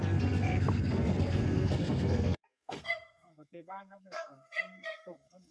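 Wind buffeting the microphone, loud and heavy in the lows, cutting off abruptly about two and a half seconds in. It is followed by a run of quieter short calls.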